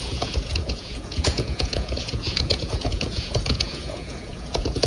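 Typing on laptop keyboards: scattered, quiet, irregular key clicks over a low room rumble.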